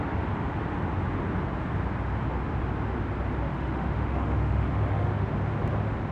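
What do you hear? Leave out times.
Jet engine noise of a landing FedEx Boeing 767-300 freighter.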